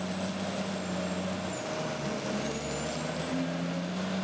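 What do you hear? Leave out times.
Caterpillar wheel loader's diesel engine running hard as the machine scoops and carries spoil.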